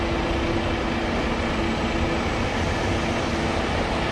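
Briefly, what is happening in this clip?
Fire engine's diesel idling with a steady drone, mixed with city traffic noise.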